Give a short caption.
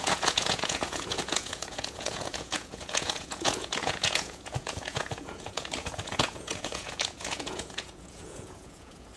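A paper chili seasoning packet crinkling as it is shaken and tapped to empty the powder into a slow cooker.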